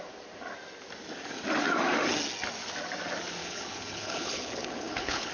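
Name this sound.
bicycle tyres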